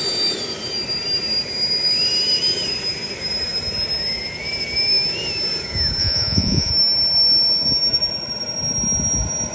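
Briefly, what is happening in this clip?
Turboprop sound module of an RC OV-10D model airplane in flight, giving a steady high turbine whine that slowly rises in pitch.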